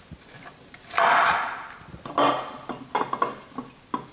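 Broccoli florets being pushed by hand into a glass jar: two rustling scrapes, the first about a second in and the louder, then a few light clicks and knocks of the florets against the glass.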